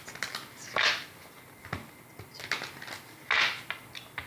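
A deck of tarot cards being shuffled by hand: a few short swishes of the cards, loudest about a second in and about three and a half seconds in, with light ticks between.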